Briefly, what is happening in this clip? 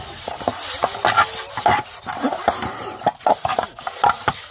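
Tap water running and splashing as tomatoes and a metal pot are washed by hand, with clatter and knocks of the bowl and pan.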